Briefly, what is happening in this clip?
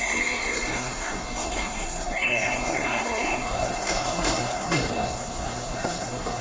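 Kita-Osaka Kyuko 8000 series subway train pulling into the platform and braking to a stop.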